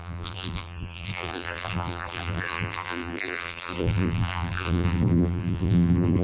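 Boots wading through shallow, muddy pond water, splashing and sloshing, louder from about four seconds in.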